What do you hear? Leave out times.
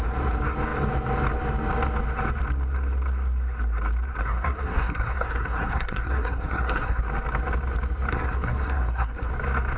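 ATV engine running steadily under way along a dirt trail, heard from on board the machine.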